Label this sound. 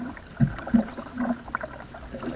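paddle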